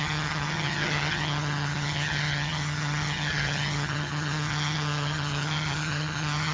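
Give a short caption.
Spray-injection road-patching truck running: its engine and blower give a steady hum, while air and aggregate rush out of the hand-held hose nozzle in a hiss that wavers in pitch.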